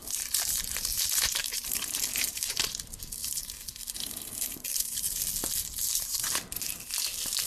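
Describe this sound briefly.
Clear cellophane wrapper around a lollipop crinkling and crackling as it is handled and pulled open at its twisted neck, in a long irregular run of rustles and crisp clicks.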